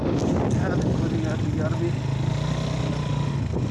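Suzuki 150 motorcycle engine running steadily while riding along a dirt track, with a voice over it.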